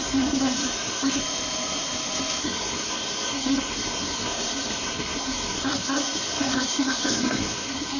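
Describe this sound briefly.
eMAKER Huxley RepRap 3D printer running as it lays down its last few layers: the stepper motors whine and buzz in short uneven spurts as the print head moves back and forth, over a steady hum.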